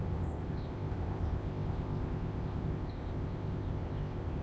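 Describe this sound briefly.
Ambience of pool water lapping, under a steady low mechanical hum, with faint scattered bird chirps.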